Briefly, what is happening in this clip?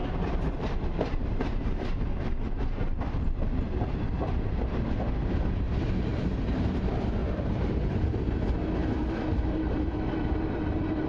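Freight cars of a long mixed freight train (autoracks, boxcars and covered hoppers) rolling slowly past close by: a steady rumble with wheels clicking over rail joints.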